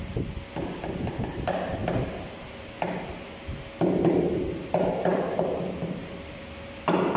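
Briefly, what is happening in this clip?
Hammer-type knocks on a ceramic floor tile as it is tapped down during laying. Faint taps come first.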